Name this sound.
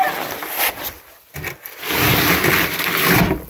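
rooster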